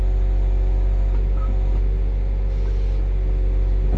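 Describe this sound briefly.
A corded electric demolition hammer chipping old concrete out around a manhole frame, with a steady high motor whine.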